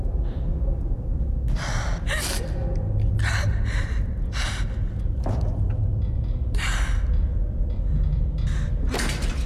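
A woman's heavy, ragged breathing with sharp gasps, the breaths coming irregularly about a second apart, distressed and in pain. A low steady hum lies underneath.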